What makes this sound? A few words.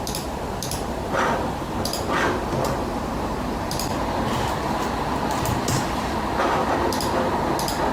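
laptop keyboard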